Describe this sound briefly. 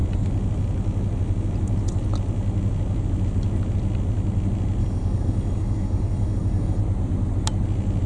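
Steady low engine rumble with an even hum, unchanging throughout, with a few faint clicks now and then.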